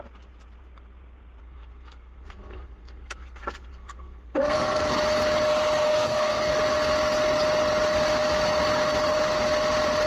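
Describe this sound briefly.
Old metal lathe running with a steady whine while its tool faces a bronze workpiece.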